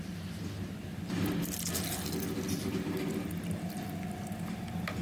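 Milk pouring from a carton into a bowl of granola, a faint liquid splashing that starts about a second in, with a sharp click near the end.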